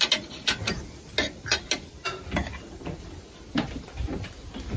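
Metal serving spoon clinking and scraping against a plate and a serving dish as salad is spooned out: a string of light, irregular clicks and taps.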